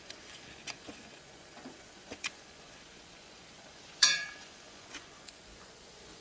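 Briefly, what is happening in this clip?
A metal fork clinks against a cooking pot and other utensils: scattered sharp clicks over a steady low hiss.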